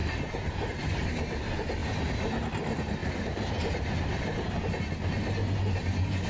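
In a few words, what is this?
train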